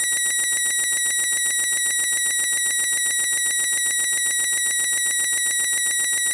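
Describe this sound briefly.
A boy's high-pitched squeal, drawn out into one unbroken tone that never changes pitch, with a fine rapid flutter.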